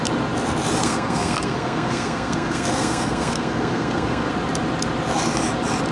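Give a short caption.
Handheld julienne peeler scraping down a raw carrot in repeated strokes, shredding it into thin strips, with a few light clicks over a steady background hum.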